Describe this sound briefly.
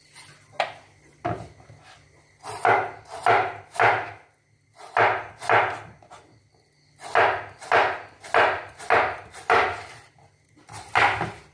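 Cleaver chopping squash on a plastic cutting board.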